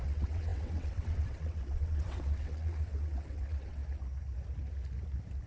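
Wind buffeting the microphone, a steady low rumble with a faint rush of water underneath and a brief rushing swish about two seconds in.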